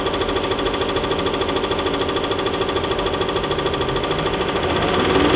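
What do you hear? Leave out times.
Cummins ISL diesel engine of an Orion VII NG transit bus with an Allison B400R automatic transmission, running with a steady drone.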